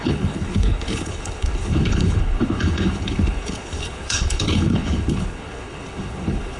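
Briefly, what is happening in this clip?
Three-jaw gear puller's forcing screw being turned in short strokes with pliers, drawing the motor bearing off a hot tub pump motor shaft: scattered metal clicks and clunks.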